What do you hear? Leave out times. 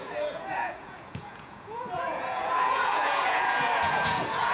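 Pitch-side sound of a football match: players shouting to each other, with sharp thuds of the ball being kicked.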